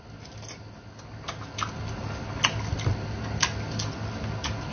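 Close-miked chewing of a bite of fried beef sausage: soft wet mouth clicks and smacks, irregular, about one a second.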